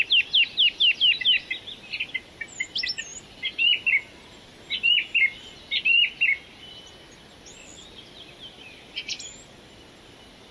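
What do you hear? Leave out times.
Small songbirds singing: bursts of fast trilled notes and short whistled chirps, some sweeping downward, in clusters with pauses between.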